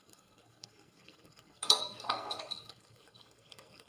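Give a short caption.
Metal spatula scraping and clanking against a wok while stir-frying ground meat.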